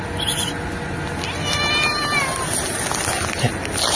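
A cat meowing once, a single call of about a second near the middle, dipping slightly in pitch at its end.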